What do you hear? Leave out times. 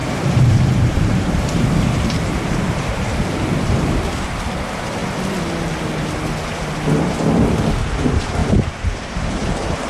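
Heavy rain pouring down onto a paved driveway and roofs, with low rumbles of thunder.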